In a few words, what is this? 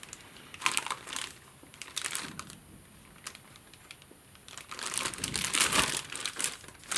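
plastic bag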